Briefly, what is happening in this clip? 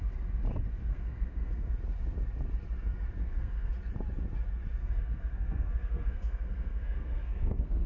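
Heavy wind buffeting on the microphone over the steady drone of a passing container ship's and its escort tugboat's engines.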